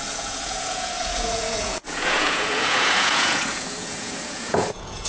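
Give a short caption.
Kitchen faucet running into a saucepan in a stainless steel sink, the water filling the pot while dry macaroni is poured in from its box.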